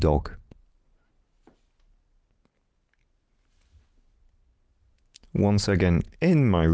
Speech > Solo speech
250728 Rode NT5 with pop filter speech test
Subject : Testing 3 microphones in my reverbery room (Sennheiser MKE-600, NT5 cardioid and omni capsule). At night with my house-mate sleeping and maybe a little ill so my voice isn't probably in it's best shape but tada. Date YMD : 2025 July 28 Location : Albi France. Rode NT5 Cardioid with a pop filter infront Weather : Processing : Trimmed and normalised in Audacity. Notes : Speaking in a corner, into a clothes closet (to minimise the reverb by absorbing it with the clothes and shield it from the room via the doors.).
microphone-test, hardware-testing, NT5, Male, pop-filter, voice, NT5-c, gear-testing, Rode, Cardioid, test